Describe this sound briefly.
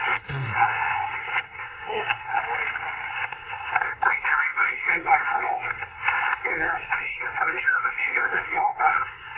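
Single-sideband voice received on 40 m, coming from a Yaesu FT-897 transceiver's speaker: thin, narrow-band speech over steady band hiss, the words not made out.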